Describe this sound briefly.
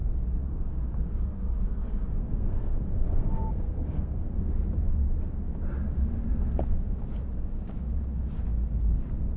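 Low, steady rumble of wind outdoors, with scattered faint clicks.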